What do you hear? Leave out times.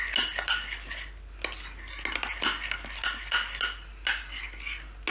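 A spoon clinking and scraping irregularly against a glass bowl as softened, microwave-melted marshmallows are stirred.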